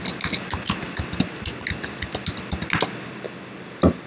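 Computer keyboard keys being typed in a quick run of light clicks as a password is entered, stopping about three seconds in.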